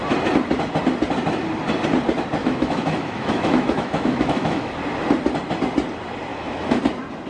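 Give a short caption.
Chizu Express HOT7000 diesel express railcars running past, wheels clicking over rail joints.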